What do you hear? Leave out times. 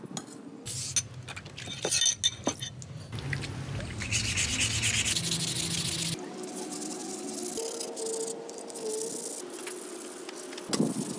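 Hand work on bicycle parts: a run of clicks and knocks.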